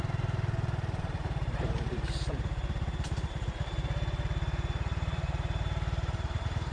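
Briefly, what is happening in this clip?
Motorcycle engine running steadily at low speed while riding, a continuous low rumble.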